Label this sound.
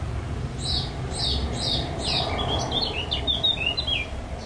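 train and birds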